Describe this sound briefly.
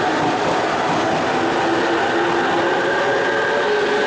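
A Tobu 100 series Spacia electric limited express pulls out.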